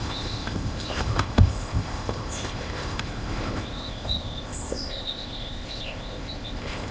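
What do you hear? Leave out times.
Small stream running over a shallow riffle as a steady wash.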